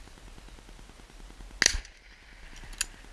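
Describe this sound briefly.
A double-barrelled shotgun fires its first barrel at a long crossing pheasant.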